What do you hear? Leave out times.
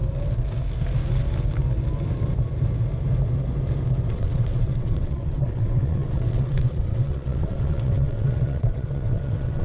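Onewheel electric board rolling: a steady low rumble of its single wheel on the path with wind on the microphone, and a thin hub-motor whine that rises and falls gently in pitch with speed.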